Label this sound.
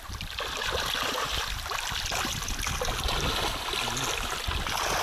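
water splashing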